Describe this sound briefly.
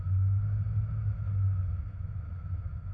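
Jeep TJ running at low speed while crawling over rocks, heard as a steady low rumble from a hood-mounted camera.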